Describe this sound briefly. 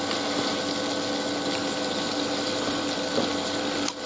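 Steady background hum of a kitchen, holding a few fixed tones over a faint hiss.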